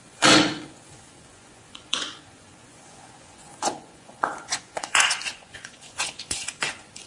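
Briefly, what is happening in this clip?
Sticky clear slime being pulled and squeezed out of a small plastic tub by hand, making scattered short wet crackles and pops.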